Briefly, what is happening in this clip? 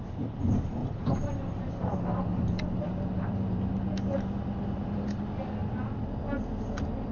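The inside of a Mercedes-Benz Citaro K city bus on the move. Its OM936 diesel engine drones steadily.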